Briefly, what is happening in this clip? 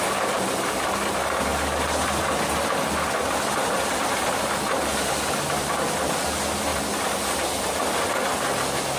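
Rain pattering steadily on a window, a dense run of small drop ticks over a hiss.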